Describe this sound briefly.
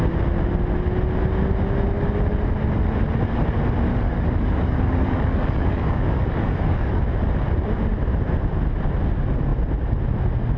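2011 Lotus Elise's four-cylinder engine under hard acceleration.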